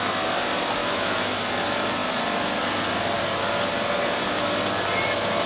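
A steady, even mechanical drone with a constant low hum underneath, unchanging throughout.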